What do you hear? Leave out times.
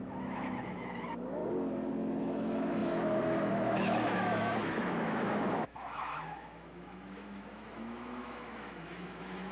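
Car chase: car engines revving hard and tires squealing, the pitch climbing and falling as the cars accelerate and corner.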